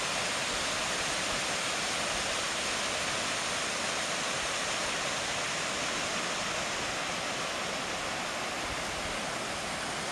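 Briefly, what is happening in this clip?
Waterfall cascading down rock into a pool.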